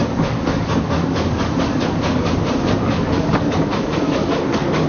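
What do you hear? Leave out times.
Miniature-railway train running steadily, its carriages' wheels clattering over the track in a continuous rhythm.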